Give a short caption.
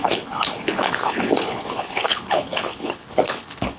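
Two people eating pani puri at close range: crisp puri shells crunching as they are bitten, with chewing between the crunches, in a dense, irregular run.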